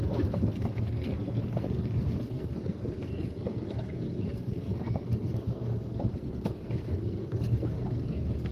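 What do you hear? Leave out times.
Yamaha 15 outboard motor running steadily as the small boat trolls, with wind on the microphone and water against the hull.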